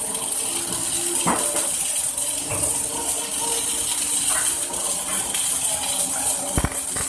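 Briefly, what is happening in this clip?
Mechanized orbital MIG (gas metal arc) welding on a pipeline girth weld: a steady crackling hiss from the arc, with a steady machinery hum underneath and a few sharp knocks.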